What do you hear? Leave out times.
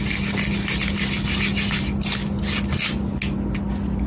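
A hand squishing and rubbing a wet spice paste of chilli powder, turmeric, vinegar, coconut oil and water around a bowl.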